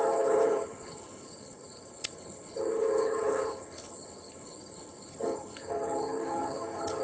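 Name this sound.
train horn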